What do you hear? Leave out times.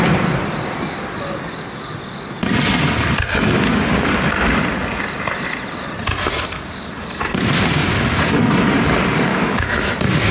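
Aerial firework shells bursting: about a dozen sharp booms.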